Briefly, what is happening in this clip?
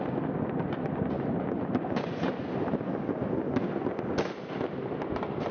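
Fireworks rockets and firecrackers going off all around at once: a continuous rumble of overlapping distant bangs.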